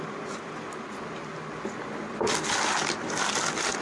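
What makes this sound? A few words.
plastic bag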